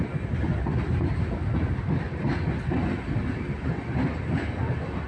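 Mysore Express passenger coach rolling along the track, heard from on board: a steady low rumble with irregular clicks as the wheels pass over rail joints.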